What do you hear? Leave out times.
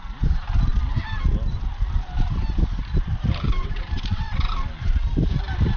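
Many sandhill cranes calling together in a steady chorus, with a heavy low rumble of wind buffeting the microphone.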